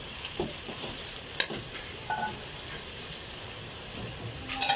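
Chicken and vegetables sizzling in a hot metal pan while being stirred with a slotted metal spoon, with a few short scrapes and knocks of the spoon against the pan.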